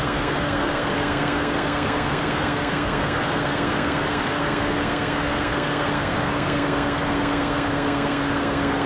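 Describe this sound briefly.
Radio-controlled P-51 Mustang model's motor and propeller running at steady high throttle in flight, heard close up from an onboard camera: a loud, steady drone of constant pitch with wind rush.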